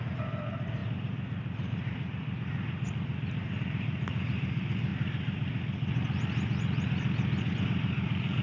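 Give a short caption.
Diesel locomotive engine running under power as the train approaches, a steady low drone that grows louder throughout, with bird calls over it.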